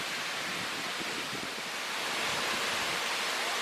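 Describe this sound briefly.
Artificial waterfall pouring down a rock cliff.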